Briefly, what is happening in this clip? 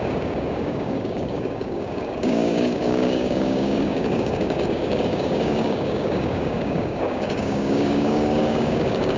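Dirt bike engine running, revving up and easing off again several times over a steady rushing noise.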